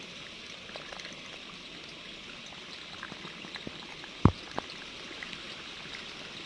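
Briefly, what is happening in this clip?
Aquarium water bubbling and trickling steadily.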